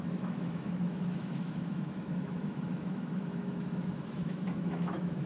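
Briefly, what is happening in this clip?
A boat's engine drones steadily, heard from inside the wheelhouse, under a wash of noise from the rough sea.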